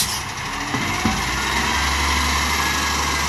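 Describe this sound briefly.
Side-loading recycling truck working its hydraulic arm lifter, with a hiss and several clanks as the wheelie bin is emptied and set back down.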